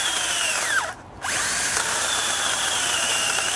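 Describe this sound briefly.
Stihl GTA 26 battery pruning saw cutting through a small tree trunk: a high motor-and-chain whine that sags in pitch as the chain bites and recovers. It cuts out abruptly and starts again several times.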